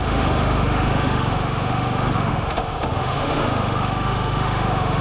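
Yamaha R15 V3's single-cylinder engine running at steady, even revs as the motorcycle is ridden along a rough off-road track.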